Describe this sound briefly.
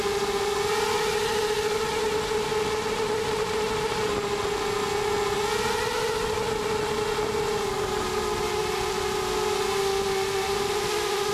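Brushless motors and propellers of a Spanky Mini 250 quadcopter whining steadily in flight, heard from its onboard camera; the pitch wavers slightly as the throttle changes.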